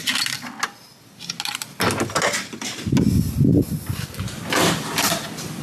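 Scattered clicks, knocks and a few dull thuds from a phone camera being carried and handled while walking around a room. The sharpest click comes about four and a half seconds in.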